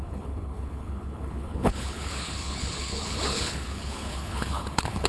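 Kawasaki W650's parallel-twin engine running with a steady low throb. A sharp clunk comes about one and a half seconds in, after which a rushing noise grows louder, and a string of sharp clicks and knocks comes near the end.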